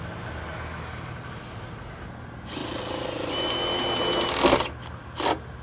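A cordless power drill runs for about two seconds, rising to a sharp click as it stops, then gives a second brief burst. A steady low hum runs underneath.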